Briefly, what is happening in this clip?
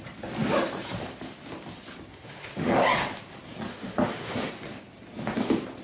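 Handling of a nylon kit bag: fabric rustling and a zip being pulled in short strokes.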